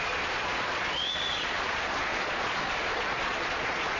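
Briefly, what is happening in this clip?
Crowd applause: many people clapping steadily and loudly, with a few brief high-pitched tones above it.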